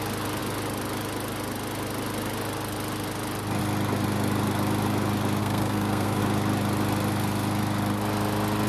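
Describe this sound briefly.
Yard Machines push mower's small single-cylinder engine running steadily at a constant speed just after being pull-started. It is running the way it should after its carburetor was cleaned and refitted. The tone shifts abruptly a few times.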